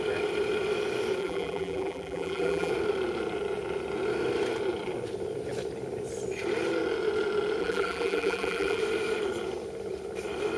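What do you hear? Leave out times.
Electric motors and geared drivetrains of several scale RC crawler trucks whining steadily, the pitch rising and falling as the throttle is worked.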